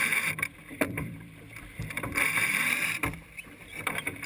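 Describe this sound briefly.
Water rushing and splashing along the hull of a heeled racing sailboat under way, with short knocks and clicks from the deck gear and crew voices.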